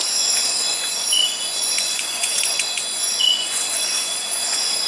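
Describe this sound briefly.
Night insect chorus.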